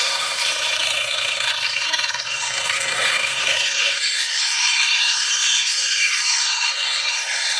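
Clarke Metalworker 6-inch bench grinder grinding the edge of a steel lawn mower blade: a steady hiss of metal on the wheel with a high whine. The motor's low hum drops away about halfway through.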